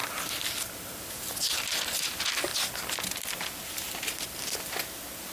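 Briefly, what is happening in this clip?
Pages of a Bible being leafed through by hand.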